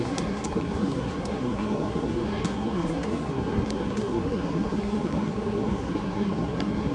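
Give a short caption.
Cabin noise of a Boeing 737-800 taxiing slowly: its CFM56 engines at low thrust, a steady rumble, with a few light clicks and rattles.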